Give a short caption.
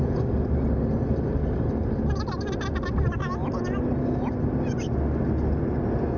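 Steady road and engine noise heard inside a moving vehicle's cabin.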